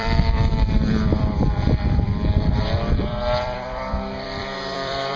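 Radio-controlled aerobatic model airplane flying overhead, its motor and propeller whining with a pitch that rises and falls and then holds steady. Wind buffets the microphone during the first half.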